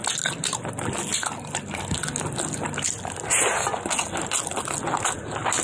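Close-up chewing of a mouthful of pork and rice eaten by hand, with many irregular short mouth clicks.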